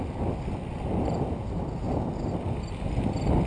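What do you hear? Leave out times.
Wind noise buffeting the handlebar camera's microphone while a bicycle rolls steadily along a gravel trail, with the low rumble of tyres on the stone.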